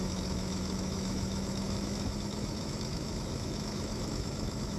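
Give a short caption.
Volvo six-cylinder turbo diesel truck engine running with the hood open.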